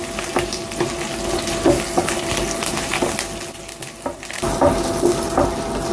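Curry leaves, split dal and dried red chillies frying in hot oil in a nonstick pan, sizzling and crackling steadily, while a wooden spatula stirs them and knocks against the pan a few times.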